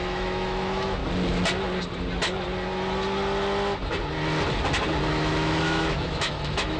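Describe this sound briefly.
Mitsubishi Lancer Evolution IX rally car's turbocharged four-cylinder engine at full stage pace, heard from inside the cabin. It climbs in pitch through each gear and drops back sharply at the shifts and lifts for corners, over a run of sharp clicks and knocks.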